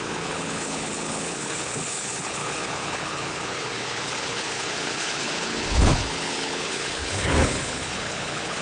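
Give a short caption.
Portable dust-collector blower running steadily on a sawdust chute.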